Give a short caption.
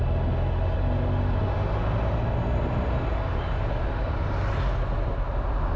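Motorcycle engine running steadily at road speed, heard from the rider's seat with wind and tyre noise.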